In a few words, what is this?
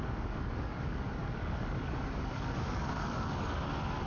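motorcycle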